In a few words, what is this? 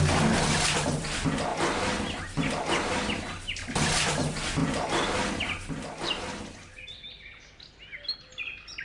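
water splash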